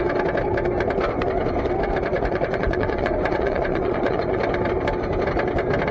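Wooden roller coaster train climbing the chain lift hill: a loud, steady mechanical clatter from the lift chain and train, laced with rapid clicks.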